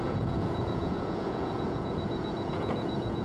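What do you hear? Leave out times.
Airbus A330-300 airliner taxiing, its jet engines running at idle: a steady rumble with a thin high whine over it and a few faint ticks.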